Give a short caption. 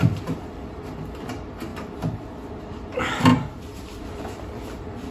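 Hands and tools knocking against the steel sill of a VW Golf Mk4 during rust repair.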